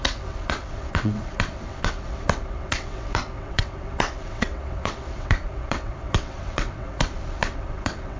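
Wall light switch flicked on and off over and over, a sharp click a little over twice a second at an even pace.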